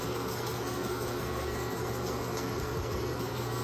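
A steady low hum with an even hiss over it, from some machine running in the background.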